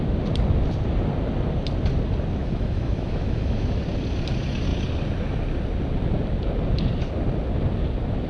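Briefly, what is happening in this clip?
Wind buffeting the microphone of a camera on a moving bicycle.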